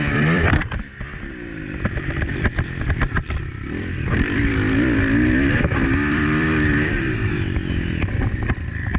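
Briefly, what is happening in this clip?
Honda CRF250F four-stroke single-cylinder dirt bike engine ridden hard, its pitch rising and falling again and again as the throttle opens and shuts through the gears.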